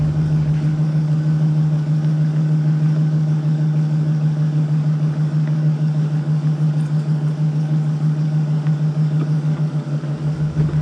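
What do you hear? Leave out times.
Chevy Silverado pickup's engine idling steadily, a constant low hum.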